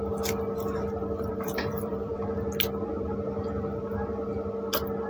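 Close-up chewing and squishy mouth sounds of soft pav bread soaked in bhaji being eaten, with a few short clicks, over a steady hum.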